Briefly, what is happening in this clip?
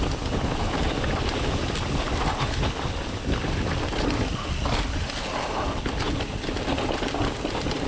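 Mountain bike riding down a leaf-covered dirt singletrack: wind buffeting the camera microphone over the steady noise of the knobby tyres rolling through dry leaves and dirt, with small knocks and rattles from the bike over bumps.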